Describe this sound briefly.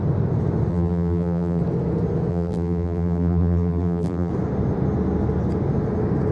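Inside a diesel passenger train's carriage: the underfloor diesel engine running under power and the wheels rumbling steadily on the rails as the train leaves a station and gathers speed, with a few faint clicks from the track.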